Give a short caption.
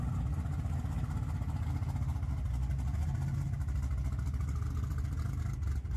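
Supercharged V8 engines of pro street muscle cars, among them a blown Chevy II Nova, rumbling steadily at low speed as they roll past. The sound is a deep, steady rumble with no sharp revs.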